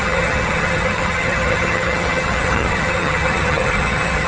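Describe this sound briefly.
Steady electrical mains hum with a faint hiss, the background noise of a home recording setup.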